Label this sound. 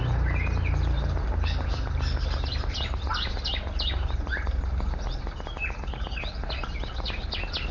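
songbird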